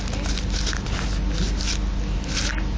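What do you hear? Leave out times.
Folded paper pistol rustling and crinkling as it is handled.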